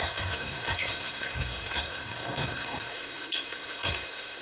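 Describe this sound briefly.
Spring rolls deep-frying in hot oil: a steady sizzle dotted with crackling pops. A metal slotted spoon stirs and turns the rolls in the pan, adding a few sharper clicks.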